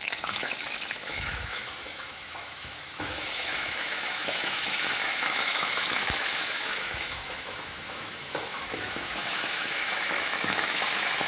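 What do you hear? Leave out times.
Raw linguiça sausages sizzling as they go into hot oil in a pot.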